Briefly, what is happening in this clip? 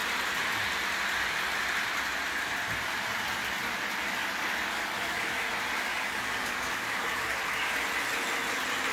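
Lionel/MTH O gauge model freight train running around three-rail track: a steady whirr of metal wheels rolling on the rails and the locomotive's motor.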